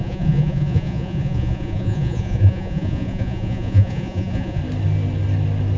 Peterborough, UK - Rain through drone of metal pillar
Recorded on a Mix Pre-3 and pair of stereo DPA 4060s. L and R mics inserted into holes in metal pillar.
England, United Kingdom, 28 February 2020